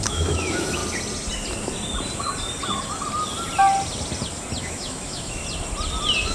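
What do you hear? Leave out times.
Forest ambience: a steady high insect buzz with many birds calling throughout, quick downward-sweeping notes and short chirps.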